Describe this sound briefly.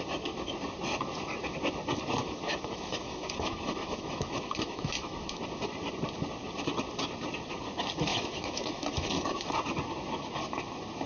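Young Akita dog panting while it mouths and gnaws at a person's hand, with scattered soft clicks and knocks.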